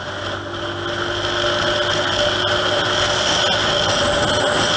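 Rusi Gala 125 scooter engine running while riding, with wind on a helmet-mounted camera. It is a steady hum with a high whine through it, growing steadily louder over the seconds.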